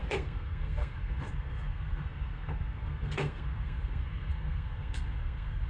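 Folding knife slicing tamper-seal stickers on a cardboard card box, with light handling noise and two sharp clicks, one just after the start and one about three seconds later, over a steady low hum.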